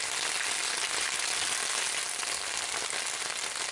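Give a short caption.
Komatsuna and shimeji mushrooms sizzling as they stir-fry in hot oil in a frying pan.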